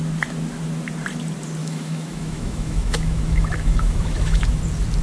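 Kayak being paddled: water dripping and trickling off the paddle, with scattered small splashes and ticks against a low rumble that grows from about two seconds in.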